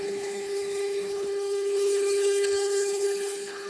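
CNC router spindle running at a steady high pitch as its end mill cuts a pocket in acrylic sheet. The high cutting hiss grows louder about two seconds in, then eases.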